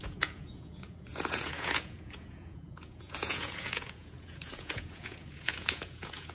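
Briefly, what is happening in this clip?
A plastic courier mailer and bubble wrap being handled and opened: irregular crinkling and rustling.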